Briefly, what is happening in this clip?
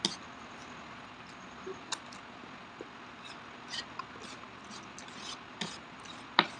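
Chopsticks and a spoon tapping and scraping on the plate as noodles are stirred and a fried egg is cut. Scattered small clicks.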